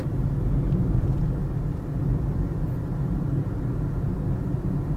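Car cabin noise while driving: a steady low engine and road rumble, with a single short click just after the start.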